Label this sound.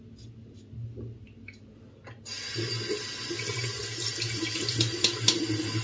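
water tap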